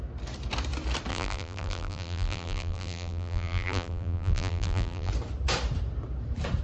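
Paper takeout bag crinkling and plastic food containers clicking and knocking on a wooden desk as they are handled, an irregular run of sharp clicks and crackles.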